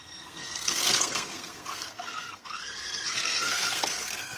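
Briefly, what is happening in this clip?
Electric RC buggy running across dirt.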